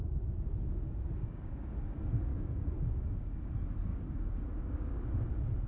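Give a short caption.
Steady low rumble of a car on the move, from tyres on the road and the running engine.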